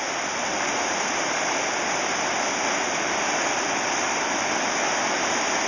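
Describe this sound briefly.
Whitewater from the dam outlet rushing and churning down the concrete-walled channel below the dam.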